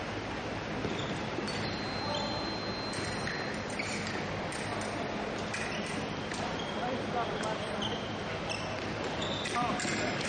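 Background chatter in a large gym hall, with short high squeaks and light taps from fencers' shoes working on the wooden floor during their footwork.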